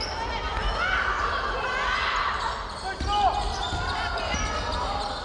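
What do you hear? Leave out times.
Basketball bouncing on a hardwood gym floor during play, with players' voices shouting and calling out across the court throughout.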